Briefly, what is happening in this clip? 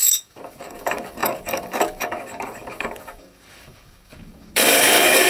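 Sharp metallic clicks and a run of light knocking and rattling as a metal-cutting bandsaw is set up to cut a steel leadscrew spindle to length.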